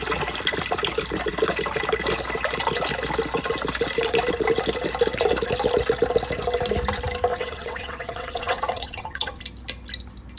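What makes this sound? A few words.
pouring liquid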